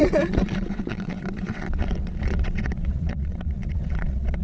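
Summer toboggan sled running fast down a steel trough track: a steady rolling rumble with frequent clicks and rattles, getting heavier about two seconds in. Wind buffets the microphone throughout.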